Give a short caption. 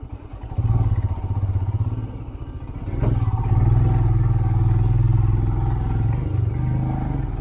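Motorcycle engine running under load as the bike climbs a very steep road, its note dropping away briefly a few times.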